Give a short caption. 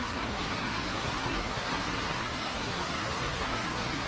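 Mountain river flowing: a steady, unbroken rush of water.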